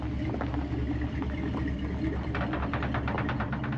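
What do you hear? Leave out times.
Swapped-in 6.0-litre LS V8 in a Chevrolet squarebody pickup, running as the truck moves off under its own power.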